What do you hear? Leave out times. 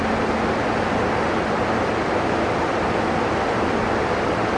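Steady hiss of air conditioning inside a Toei 10-300 series subway car, with a faint low electrical hum. No motor whine or wheel noise: the train is standing at the platform.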